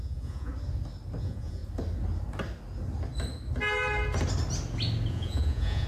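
Background ambience with a steady low rumble and short bird chirps, and a brief horn toot about three and a half seconds in, which is the loudest sound.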